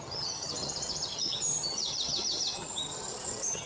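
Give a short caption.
Birds singing outdoors.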